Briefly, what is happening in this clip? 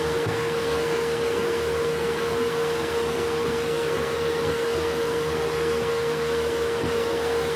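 Steady pure hum, with a faint even fizz underneath from a saltwater electrolytic etching bath bubbling as a DC welder drives current through it.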